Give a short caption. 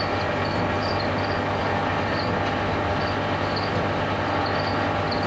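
Steady low hum and hiss.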